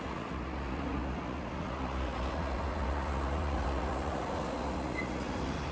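Outdoor background noise: a steady hiss with a low rumble that grows stronger about one and a half seconds in and eases toward the end.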